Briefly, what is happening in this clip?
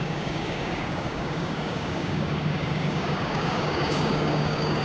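Gulfstream G550 business jet on final approach, its two Rolls-Royce BR710 turbofans at approach power: a steady jet rumble with a low hum and a high whine that slowly falls in pitch, growing gradually louder as the jet nears.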